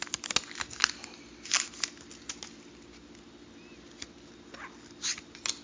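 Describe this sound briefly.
Scissors snipping the foil wrapper of a trading-card booster pack, with the foil crinkling.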